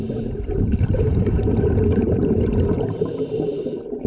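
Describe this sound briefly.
Scuba diver breathing through a regulator underwater, heard from a camera on the diver.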